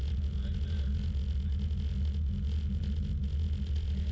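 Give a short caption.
1930 Ford Model A coupe hot rod driving, heard from inside the cabin: a steady, loud low engine and road rumble.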